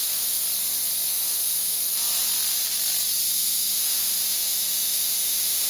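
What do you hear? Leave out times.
LightWave handheld laser cleaner hissing steadily as its beam mattes a steel surface.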